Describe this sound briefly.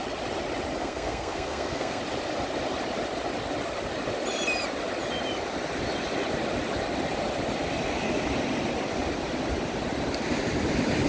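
Waves breaking and washing up a sandy beach in a steady rush, with a rough low rumble underneath.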